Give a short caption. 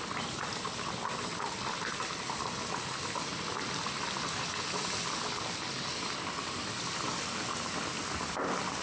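Strips of flour-and-water dough deep-frying in hot oil in a pot.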